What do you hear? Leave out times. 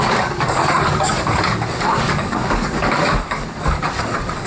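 Irregular knocks and rattles of a cardboard six-pack bottle carrier with a glass bottle inside, handled and carried by a toddler, mixed with footsteps on carpet.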